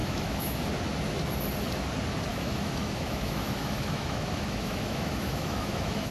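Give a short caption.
Steady low hum of a large airport terminal hall, with a faint steady tone and a murmur of distant voices.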